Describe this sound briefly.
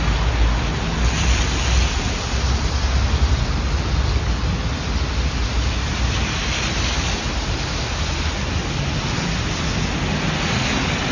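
Steady rain falling on wet pavement, an even hiss that swells a few times and slowly grows quieter.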